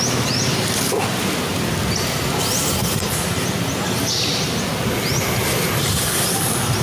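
Forest ambience: short high chirps, each rising in pitch, repeat every second or so over a faint hiss. A single sharp click comes about three seconds in.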